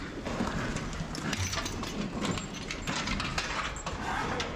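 Barn full of penned cattle behind steel rails: a steady din with frequent short metallic clinks and knocks.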